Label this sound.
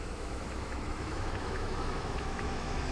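traffic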